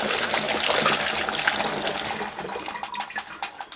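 Two-stroke petrol mix pouring through a funnel into a fuel canister: a steady splashing gush that thins and gurgles about two and a half seconds in, then stops near the end.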